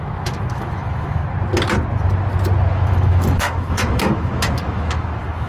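A 1972 Ford F-100's door lock and handle being worked by hand: a string of sharp metallic clicks and clunks, with a low hum in the middle that cuts off with a hard clack about three seconds in.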